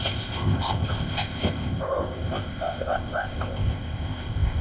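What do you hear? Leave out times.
Young Great Dane puppies whimpering and squeaking faintly.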